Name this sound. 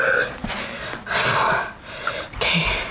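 breathing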